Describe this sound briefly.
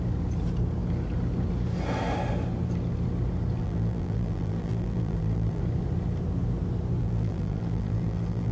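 Light metal clicks and taps as the governor pressure solenoid and sensor housing of a Jeep 44RE automatic transmission is handled and fitted into place, over a steady low hum.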